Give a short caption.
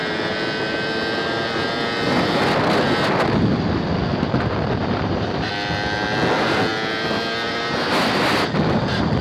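Motorcycle engine running while riding, its pitch rising and falling again and again as it speeds up and slows down. Wind buffets the microphone in several stretches.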